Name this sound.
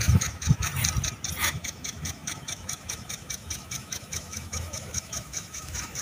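sprinkler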